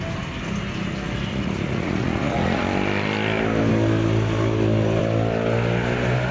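A road vehicle's engine going past, swelling to its loudest about four seconds in and fading near the end, over the steady sizzle of potato sticks deep-frying in a wire basket of hot oil.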